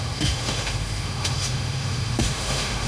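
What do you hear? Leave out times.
A hoe chopping into dry, hard soil.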